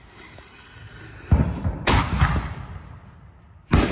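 5-inch canister firework shell bursting overhead: a loud boom about one and a half seconds in, a second sharp bang just after it, and another sharp bang near the end.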